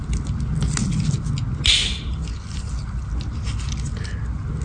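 Handling of a Victorinox 111mm Swiss Army knife's tools: faint small clicks and rubbing, and one sharp metallic snap about one and a half seconds in as a tool springs open or shut on its backspring.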